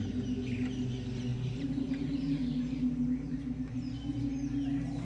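Short chirping bird calls scattered throughout, over a low steady droning hum whose pitch shifts about one and a half seconds in.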